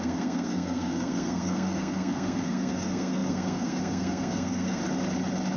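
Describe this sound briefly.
Kubota DC-60 rice combine harvester's diesel engine running steadily as the machine cuts rice, a constant low hum with machinery noise over it.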